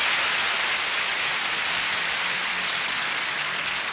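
Studio audience applauding steadily, starting abruptly at the opening of the sketch.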